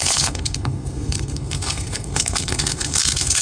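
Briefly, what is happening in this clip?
Foil trading-card pack wrappers crinkling and tearing as the packs are ripped open by hand and the cards pulled out, in bursts with short quieter gaps between packs.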